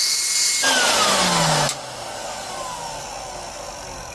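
Shop vacuum and the cylinder shaving machine running, then switched off about half a second in. The motor winds down with a falling whine, a sharp click comes about one and a half seconds in, and a fainter whine fades after it.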